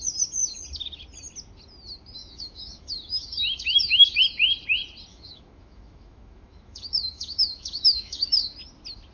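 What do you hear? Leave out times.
Several small songbirds chirping and singing together in a dense, continuous chorus of high notes.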